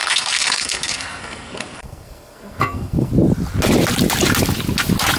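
A car tyre rolling over a plastic-wrapped pack of coloured sticks, crackling and crunching for about a second. Then the tyre rolls onto water balloons, which burst with a low thud and a spray of water, crackling and splashing over the last two seconds.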